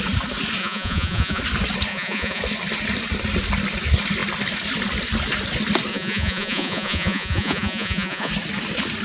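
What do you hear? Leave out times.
Water trickling and running in a small creek beneath an ice-covered waterfall, a steady hiss.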